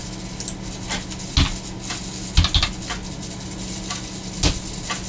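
A few separate sharp clicks from a computer keyboard and mouse as a number is typed in, spread irregularly, with the loudest about one and a half seconds in.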